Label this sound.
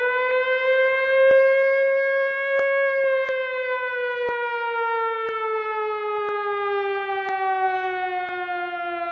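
siren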